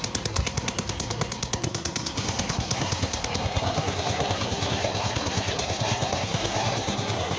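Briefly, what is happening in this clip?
Ghazi 20 HP single-cylinder diesel engine running steadily under load with a rapid, even knocking beat as it drives an irrigation pump.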